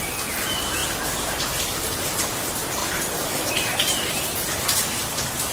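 Steady light rain with scattered drip ticks, and a few short bird chirps about a second in and again around four seconds in.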